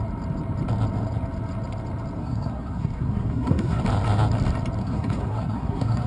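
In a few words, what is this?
wind noise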